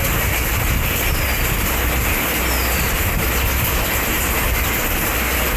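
Steady outdoor background noise with a low rumble. Twice, a bird gives a faint short falling chirp.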